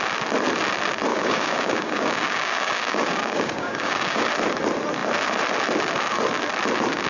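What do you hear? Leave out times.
Aerial fireworks display: a continuous, dense crackling and popping of many bursting shells, with little deep boom.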